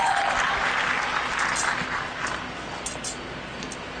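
Spectators applauding, dying away over the first two seconds or so.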